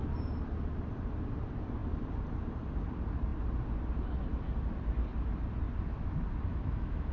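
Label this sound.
vehicle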